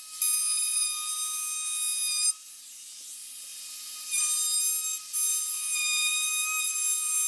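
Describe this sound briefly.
Random orbital sander with an 80-grit disc spinning up and running steadily against a wood and epoxy-resin board.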